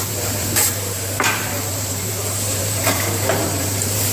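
Metal spatulas clanking and scraping on a flat steel teppanyaki griddle, four sharp clanks with the loudest about one and a half seconds in, over a steady sizzle of food frying and a constant low hum.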